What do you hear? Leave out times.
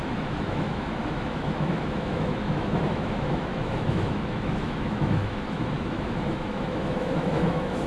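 Hokuso Railway Type 9100 electric train running at speed, heard from inside the car: a steady rumble of wheels on rail.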